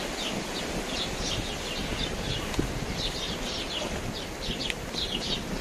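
Small birds chirping: quick, short, high calls repeated several times a second over faint, steady background noise.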